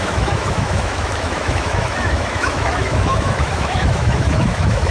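Shallow river flowing steadily, a continuous rush of water with a heavy low rumble.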